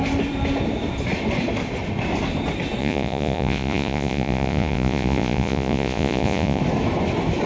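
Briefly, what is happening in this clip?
Steady, loud rail noise of trains running on parallel tracks: steel wheels clattering over rail joints over a continuous rumble as the LTT–Coimbatore Express accelerates alongside.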